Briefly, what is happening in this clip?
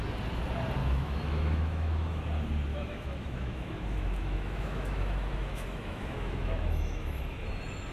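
Busy city street ambience.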